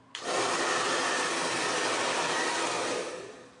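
Chaoba 2000 W hair dryer switched on with a click at its higher fan speed, giving a steady, loud rush of air, then switched off near the end and winding down.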